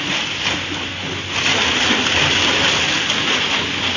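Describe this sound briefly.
High-pressure water jet from a car-wash hose hissing as it sprays a car's body and underside, swelling and easing as the spray is moved around, over a steady low hum.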